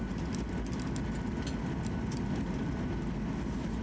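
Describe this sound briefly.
Cabin noise inside a Boeing 737-800 rolling along the runway after landing and taxiing.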